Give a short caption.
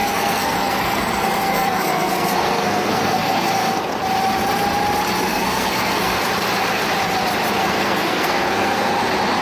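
Go-kart engine running at speed, its pitch rising and falling steadily with the throttle through the corners.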